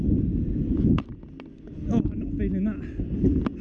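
Stunt scooter wheels rolling over a concrete skatepark floor with a low rumble, then a few sharp clacks from the scooter between one and two seconds in.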